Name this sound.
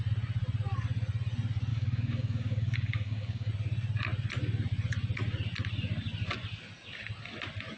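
screws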